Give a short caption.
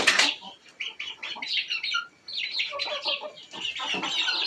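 A flock of young chickens peeping and chirping continuously as they settle on a roost.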